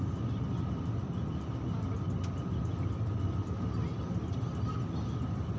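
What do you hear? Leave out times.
Steady drone of a bus's engine and tyres heard from inside the moving bus at highway speed, with a thin steady whine over it.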